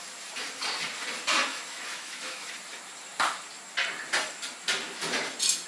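Irregular clinks and knocks of dishes and utensils, with one sharp knock about three seconds in.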